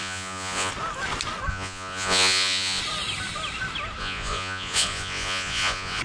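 Geese honking over and over in the background. A baitcasting rod is cast with a whoosh about two seconds in, and two sharp clicks, about a second and a half and four and a half seconds in, are the loudest sounds.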